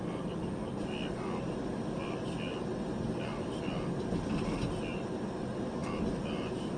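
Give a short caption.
Steady road and engine noise heard from inside a vehicle's cab at highway speed, with a muffled voice coming and going over it.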